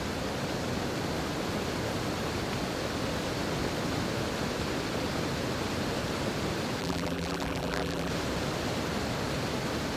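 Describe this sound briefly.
Steady, loud rushing noise with no distinct events in it.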